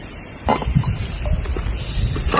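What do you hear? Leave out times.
A few light clatters of containers being handled at a camp cooking spot.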